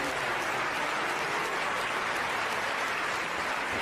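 Concert-hall audience applauding steadily: dense, even clapping from a large crowd.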